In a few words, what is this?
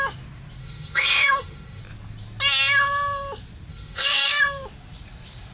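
cat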